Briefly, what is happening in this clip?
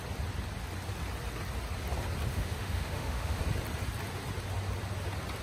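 Steady rushing noise of wind and rain as a storm front passes, with a low rumble of wind on the microphone.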